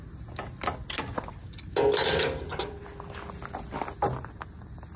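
Hydraulic hoses being fitted to the quick-connect couplers on a New Holland skid steer's auxiliary hydraulics: a string of short metallic clicks and knocks, with one louder, longer clatter about two seconds in.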